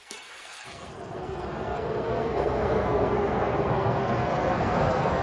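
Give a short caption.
A fading sound dies away into a moment of silence, broken by a click.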